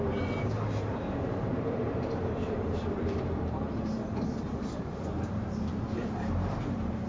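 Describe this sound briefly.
Engine of a preserved Leyland Titan double-decker bus running as it drives, heard from inside the lower deck as a steady low drone with road noise.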